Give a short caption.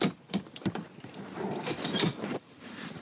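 Handling noise.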